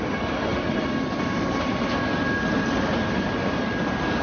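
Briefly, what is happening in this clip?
Long freight train of autorack cars rolling past, with a steady rumble and clatter of wheels on rails.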